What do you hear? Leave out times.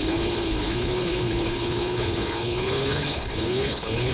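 ATV engine running low with a few knocks and clunks.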